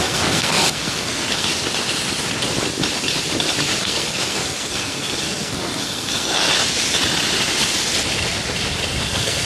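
Skis sliding over snow: a steady hiss, with louder swishes near the start and about six and a half seconds in.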